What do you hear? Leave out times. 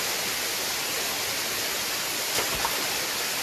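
Forest stream running: a steady rush of flowing water.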